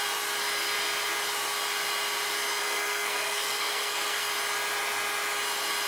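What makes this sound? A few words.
hair dryer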